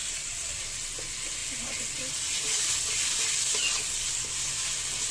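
Onion-tomato masala with red chilli powder sizzling in hot oil in a kadhai while a metal spatula stirs it, a steady frying hiss that swells a little midway.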